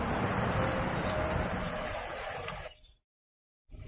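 A steady background noise with a low rumble and a few faint tones, fading out about two and a half seconds in and cutting to silence.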